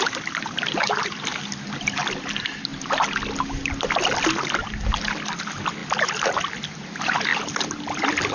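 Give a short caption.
Kayak paddle blades dipping into the lake water, splashing and dripping, stroke after stroke in an uneven rhythm.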